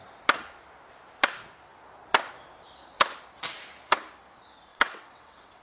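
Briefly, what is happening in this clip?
Saw-backed Gerber machete chopping into a block of wet wood.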